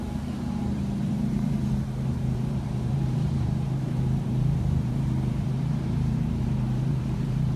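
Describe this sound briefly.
A steady low hum from a running motor, even throughout, with no rise or fall.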